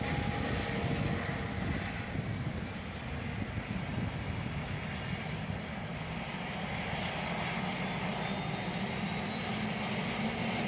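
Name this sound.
helicopter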